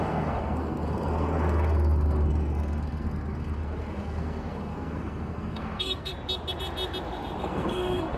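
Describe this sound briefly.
Road traffic, with cars and trucks driving past on a busy road in a steady wash of engine and tyre noise.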